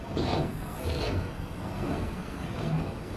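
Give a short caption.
Ashok Leyland diesel bus engine running on the move, heard from the driver's cabin.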